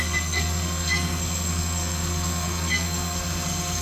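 Back spindle of a DMG Mori NTX 1000 mill-turn machine spinning a short workpiece at several thousand RPM: a steady low machine hum with faint short high chirps coming and going.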